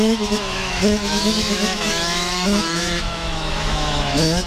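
Dirt bike engines revving as the bikes accelerate along the street, the pitch climbing and falling back several times as the riders work the throttle and shift.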